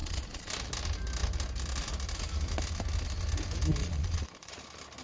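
Shopping cart wheels rolling over a hard store floor, a steady low rumble that stops about four seconds in, with a single sharp click partway through.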